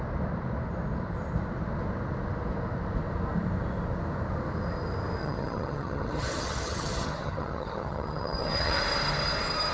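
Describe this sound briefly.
Passenger train hauled by a Czech Railways electric locomotive rolling slowly into the station with a steady rumble.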